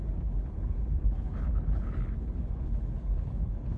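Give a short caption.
Steady low rumble of a car driving, heard from inside the cabin: engine, tyre and road noise.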